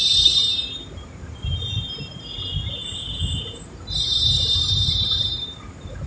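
High-pitched chirping in several bursts, each lasting up to about a second, over a faint low rumble.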